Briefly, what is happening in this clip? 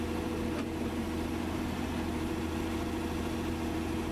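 Large truck diesel engine idling steadily, an even low hum that does not rev.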